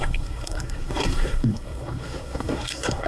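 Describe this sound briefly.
Hooked smallmouth bass splashing at the surface beside the boat as it is brought in to be landed: a few irregular splashes over the wash of choppy water against the hull.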